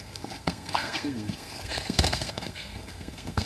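Boxing gloves thudding on bodies and feet scuffling on dry grass as two people spar and then clinch, heard as a few scattered knocks with the biggest cluster about two seconds in.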